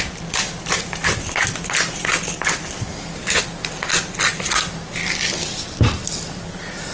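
Hand pepper mill grinding black pepper: a run of quick, irregular crunching clicks for about five seconds, then a single dull knock about five and a half seconds in.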